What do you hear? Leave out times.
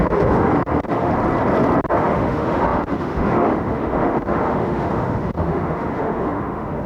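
Jet airliner engines: a broad rumble with a faint high steady whine, slowly fading as the aircraft moves away, with wind on the microphone.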